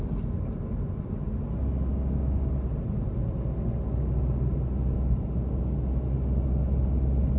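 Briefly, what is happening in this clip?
A car driving, heard from inside the cabin.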